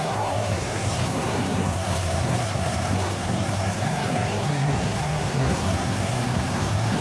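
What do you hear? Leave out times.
Several demolition derby cars' engines running hard over a dense, steady wash of noise.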